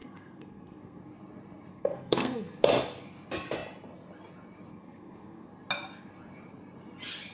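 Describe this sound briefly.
A metal pot and spoon clinking and knocking against a glass mixing bowl as cooked elbow macaroni is tipped and scraped into it. The clinks come in bursts.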